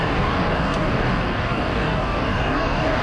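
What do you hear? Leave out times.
Airbus A380's four Engine Alliance GP7200 turbofans at taxi power: a steady jet rumble.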